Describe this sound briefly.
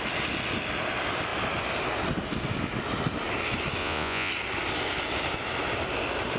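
Twin-turboprop military transport aircraft flying low with its landing gear down, its engines and propellers droning steadily as it passes.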